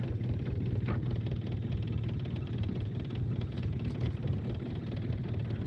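Mercury outboard motor idling steadily, a low even hum.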